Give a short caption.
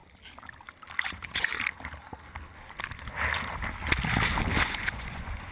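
Sea water sloshing and splashing over the front of a bodyboard as it is paddled out through surf, with several louder rushes where broken waves wash over the board.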